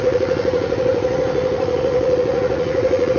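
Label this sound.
engine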